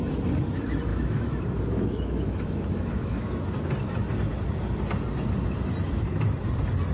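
A kiddie train ride running, its small cars rumbling and rattling along the track. From about halfway through, a sharp click comes roughly every second and a quarter.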